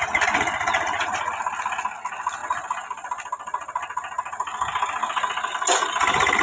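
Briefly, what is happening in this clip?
Swaraj 744 tractor's three-cylinder diesel engine working under load while pulling a two-bottom mouldboard plough.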